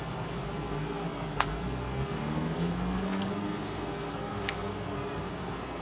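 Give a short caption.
Steady mechanical room hum with a few sharp clicks and crinkles as plastic sticker packets are handled on a tabletop.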